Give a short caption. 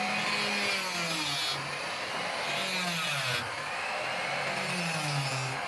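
Handheld electric plunge router running while its bit carves into a wooden panel; the motor's pitch drops again and again as it cuts.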